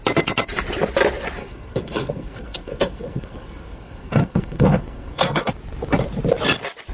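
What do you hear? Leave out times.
Irregular sharp clinks and knocks of small metal parts and tools being handled on a workbench while a cast-iron coffee grinder is put back together.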